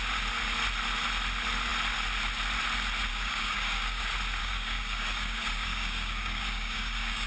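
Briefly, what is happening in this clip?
Onboard sound of a large electric RC floatplane in flight: the motor and propeller give a steady hum over loud rushing airflow on the wing-mounted camera.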